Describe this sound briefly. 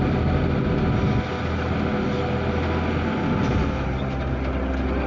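Kato mobile crane's diesel engine running while the crane hoists jumbo bags of palm kernel.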